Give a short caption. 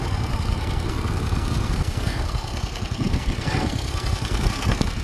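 Small petrol engine of a motorized towing dog (snow tow unit) idling steadily.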